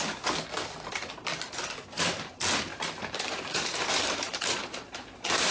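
Brown paper takeout bag rustling and crinkling as it is handled and rummaged through, a rapid irregular crackle with a louder crackle near the end.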